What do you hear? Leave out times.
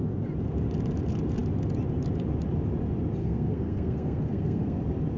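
Steady low rumble of engine and airflow noise inside the cabin of a Boeing 787-9 airliner.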